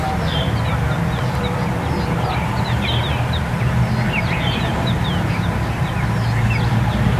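Birds chirping in many short, quick notes, scattered irregularly, over a steady low rumble.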